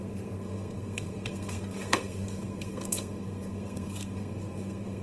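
Wooden spoon serving crab curry onto a ceramic plate: a few soft clicks and knocks, the loudest about one and a half seconds in, over a steady low hum.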